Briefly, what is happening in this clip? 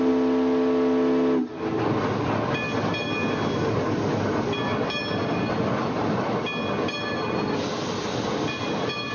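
No. 6 Climax geared steam locomotive's whistle, several tones at once, sounding the grade-crossing signal: two long blasts, one short.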